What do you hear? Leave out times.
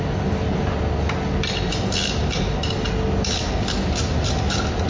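Chrome group head of a La Pavoni Professional lever espresso machine being unscrewed by hand: a run of small metal clicks and creaks as the threads turn.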